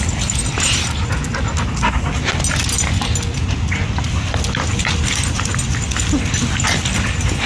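Small dogs playing: scattered light clicks and scuffles, with a dog panting.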